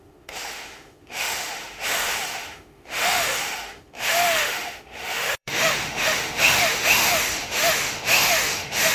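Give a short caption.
Electric drill boring into a wooden block.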